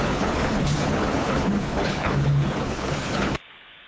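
Steady rushing wind and sea noise around a racing yacht under sail, with wind buffeting the microphone high on the mast. It cuts off abruptly about three and a half seconds in, leaving only a faint hiss.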